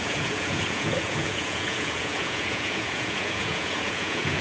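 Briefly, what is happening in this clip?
Steady rush of water pouring from an inflow pipe into a fish pond.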